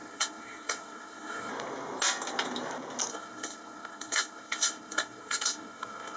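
Air rifle firing a single pellet: one sharp shot about two seconds in, the loudest sound, with a scatter of lighter mechanical clicks before and after it.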